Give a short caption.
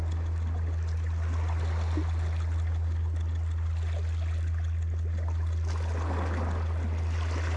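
Seawater lapping and washing against the rocks, swelling and easing in waves over a steady low hum.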